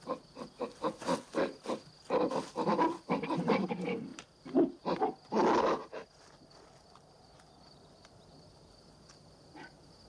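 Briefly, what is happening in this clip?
Man-apes shrieking and grunting in harsh, choppy calls.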